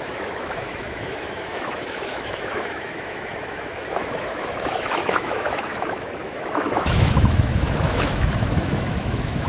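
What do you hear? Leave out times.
Shallow seawater splashing and sloshing as people wade through it, with surf washing steadily behind.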